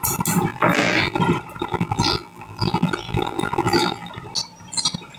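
Small scissors snipping enamelled copper winding wire, with a louder knock about half a second in, then scattered light clicks and rustles as hands work a copper coil into a washing-machine motor stator.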